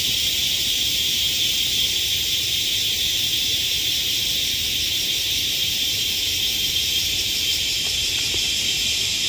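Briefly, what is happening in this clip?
A steady, dense, high-pitched chorus of forest insects, shrilling without a break.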